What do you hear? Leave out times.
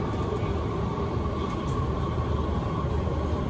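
Cabin noise of a Kawasaki Heavy Industries C151 metro train running along the track: a steady rumble with a faint whine that falls slowly in pitch.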